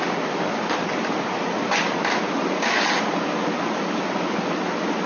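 Chess pieces being set down on a board: a handful of light, irregularly spaced clicks and knocks over a steady background hiss.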